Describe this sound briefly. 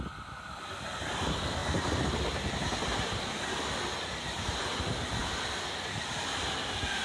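JR Central 383 series limited express Shinano electric train passing through the station at speed.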